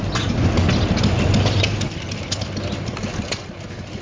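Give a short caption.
An engine idling steadily.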